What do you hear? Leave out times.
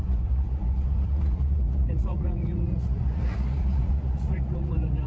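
Steady low rumble of a car's engine and tyres heard from inside the cabin while driving on a paved road. Low voices of people talking come and go at a few points.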